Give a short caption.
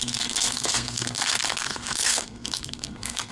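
A foil Pokémon booster pack is torn open and crinkled by hand.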